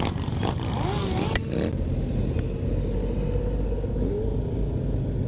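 Sport motorcycle engine running while riding, under heavy wind rush on the microphone, with a few brief knocks in the first two seconds.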